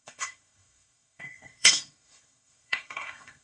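Steel axe heads being picked up and set down, knocking and clinking against each other and the concrete floor: a handful of sharp metallic knocks, some with a short ring, the loudest a little past one and a half seconds in.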